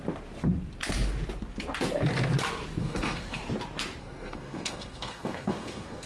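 Handling and movement noise: a dozen or so irregular sharp knocks and clicks with rustling, as the camera is carried about the room.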